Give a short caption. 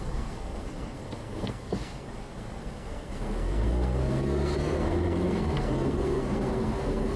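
Car driving on a city street, heard from inside the cabin: a steady low engine and road rumble.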